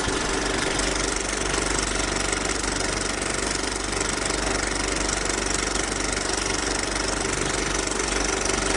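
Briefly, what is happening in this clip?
Old film projector running: a steady mechanical whirring rattle over hiss.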